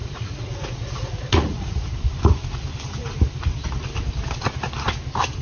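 Basketball thumping a few times as it is bounced and thrown during a pickup game, the loudest thud about two and a half seconds in, over a steady low rumble.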